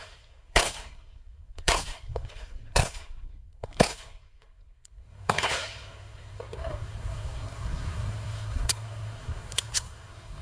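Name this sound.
pistol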